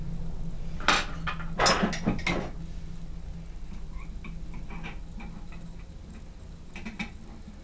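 Light clicks and taps of small CNC router parts being handled and fitted by hand: a cluster in the first few seconds, then a few fainter ticks. Under them runs a low steady hum that slowly fades.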